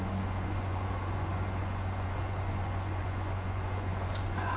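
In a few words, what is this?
room tone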